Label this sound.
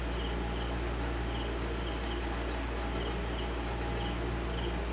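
hum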